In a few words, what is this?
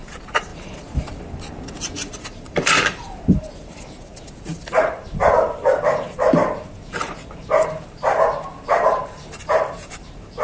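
dog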